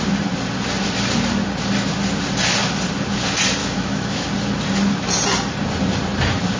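Dishes and utensils clinking and knocking several times over a steady low hum and hiss.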